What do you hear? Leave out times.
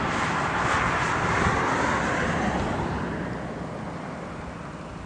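Distant jet engine noise from a Dassault Falcon 50 business jet on approach.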